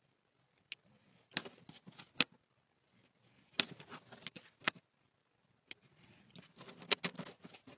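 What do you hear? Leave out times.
Craft knife cutting leather along a steel ruler on a cutting mat.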